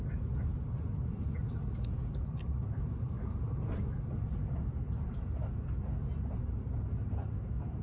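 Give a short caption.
Running noise of a Kintetsu 80000 series "Hinotori" limited-express train at speed, heard inside the passenger cabin: a steady low rumble with scattered short clicks from the wheels on the rails.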